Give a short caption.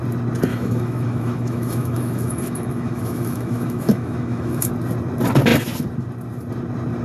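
Cardboard shipping box being handled and opened by hand over a steady low hum.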